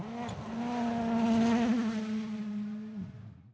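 Ford Puma Rally1 car's turbocharged four-cylinder engine held at high, steady revs as it drives past, swelling to a peak about halfway through and then fading out abruptly near the end.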